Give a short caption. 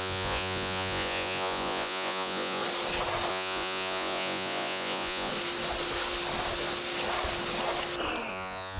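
An 1800 PSI pressure washer spraying water onto a car's alloy wheel.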